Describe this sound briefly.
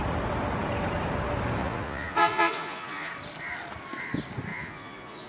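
Steady street traffic noise.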